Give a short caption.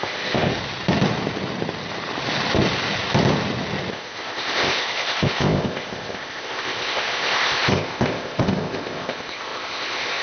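Aerial firework shells bursting overhead: about a dozen sharp booms, some in quick succession, over a continuous rumble.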